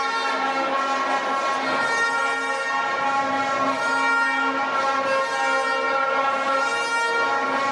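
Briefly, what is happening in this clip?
Vuvuzelas blown in one unbroken drone, a single held pitch with many overtones, over crowd noise.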